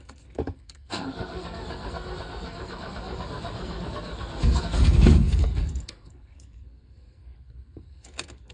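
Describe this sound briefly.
Starter cranking the carbureted engine of an old VW Voyage, which turns over without catching because it is short of fuel after sitting for several days.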